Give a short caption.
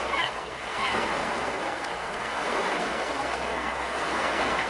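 Steady wash of ocean waves with gulls calling, in three bouts of quick, repeated short calls.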